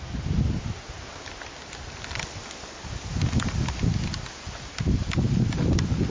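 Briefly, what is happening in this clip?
Wind buffeting the camera microphone in uneven gusts, with scattered footsteps and rustling on dry ground and leaves.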